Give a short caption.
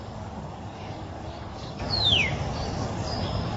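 Birdsong ambience: several birds giving short, sharp falling chirps and whistles over a steady low background rumble.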